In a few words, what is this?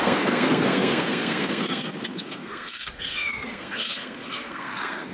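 ocean waves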